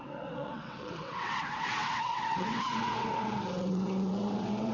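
Classic rally car's tyres squealing as it slides hard through a tight asphalt corner, from about a second in. Its engine then pulls, rising slowly in pitch as the car accelerates away.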